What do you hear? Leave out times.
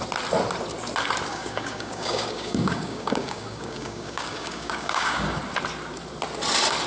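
Bats cracking against baseballs during tee-batting practice.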